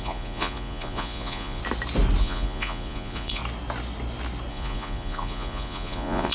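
A person biting and chewing a crisp fried corn tostada topped with shredded beef: faint crunching and mouth sounds, with a slightly louder knock about one and a half seconds in.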